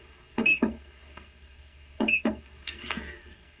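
Two key presses on an Interface 480 weight indicator's front panel, about a second and a half apart, each a click with a short high beep, followed by a second click as the key is let go.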